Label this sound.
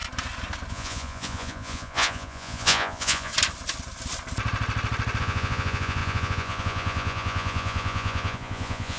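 snowmobile engine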